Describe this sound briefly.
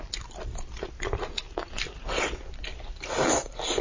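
Close-miked mouth sounds of a person eating sea snails in sauce: a continuous run of small wet clicks and smacks of biting and chewing.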